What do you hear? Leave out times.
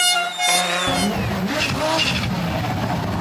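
Group B rally car engines revving hard and rising and falling in pitch through repeated gear changes as the cars are driven flat out on the stage.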